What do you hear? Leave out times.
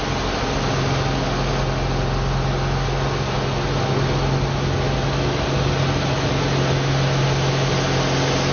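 Slick 540 aerobatic aircraft's six-cylinder Lycoming engine heard from inside the cockpit.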